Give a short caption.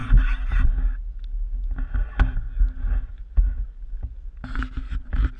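Wind buffeting the microphone of a handheld camera on a selfie stick, with scattered knocks from handling the stick.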